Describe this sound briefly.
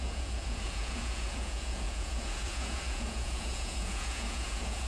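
GWR Castle class 4-6-0 steam locomotive No. 5043 drawing closer at low speed.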